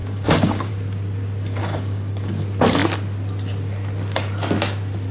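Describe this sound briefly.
A handful of knocks and thumps from objects being handled.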